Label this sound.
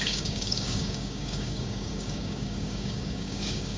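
frying pork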